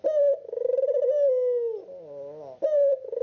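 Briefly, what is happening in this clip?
White albino puter (Barbary/ringneck dove) cooing persistently.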